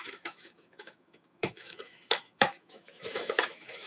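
Several sharp clicks and taps with light rustling as a cardboard box is opened by its pull tab and its packaging is handled.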